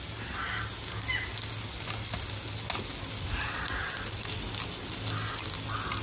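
Bacon frying in a ceramic-coated skillet over a gas camping stove, with one sharp tap about two and a half seconds in as an egg is cracked. Geese honk faintly several times.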